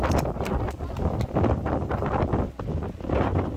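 Wind buffeting the microphone in uneven gusts, a loud rumbling noise.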